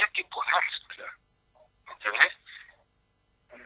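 Speech over a telephone line, thin and narrow-sounding: a stretch of talk in the first second or so, then a short phrase and a brief pause before more words near the end.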